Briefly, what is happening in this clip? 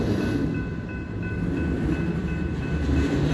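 Freight train of enclosed autorack cars rolling past.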